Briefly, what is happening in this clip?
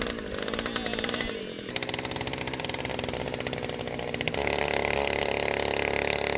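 A cheap two-stroke, weed-eater-type gas outboard motor running loud, pushing a small jon boat.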